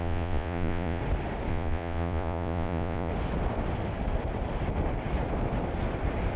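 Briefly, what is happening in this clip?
Steady, loud rush of wind buffeting the microphone, as on a camera moving at speed.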